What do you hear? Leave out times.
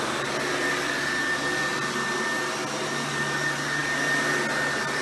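Eureka Bravo 9206 upright vacuum running steadily while being pushed over carpet, its motor giving a steady high whine whose pitch wavers slightly. The motor has just had a partial rebuild, with one of its two bearings replaced.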